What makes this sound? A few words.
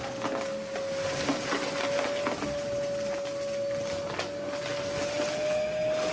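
vacuum cleaner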